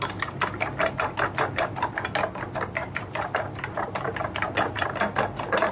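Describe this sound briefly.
Steel spoon beating raw eggs in a bowl, clicking against the bowl's side in a fast, even run of strokes.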